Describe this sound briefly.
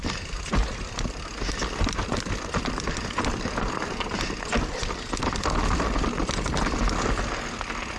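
A 2021 Giant Reign Advanced Pro 29 full-suspension mountain bike riding down rocky, rooty singletrack: tyres rolling over dirt and rock, with frequent knocks and rattles from the bike.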